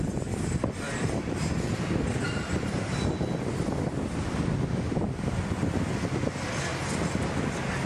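Caterpillar 352 excavator running while its sorting grapple drops and drags scrap iron in a steel container: continuous metallic clatter and scraping, with brief squeals of metal on metal near the middle.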